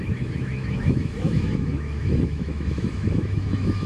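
Airbus A320neo's Pratt & Whitney geared turbofan engines running at low taxi power as the airliner turns onto the runway to line up, a steady low rumble.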